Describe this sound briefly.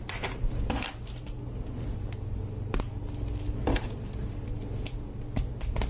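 Small plastic LEGO Technic parts clicking and clinking as hands fit pieces onto axles and handle a gear assembly, with three short louder rustling scrapes of plastic parts.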